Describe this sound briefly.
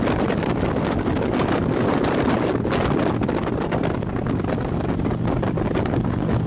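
Motorcycle engine running steadily at highway cruising speed, a low even hum, under heavy wind buffeting on the microphone.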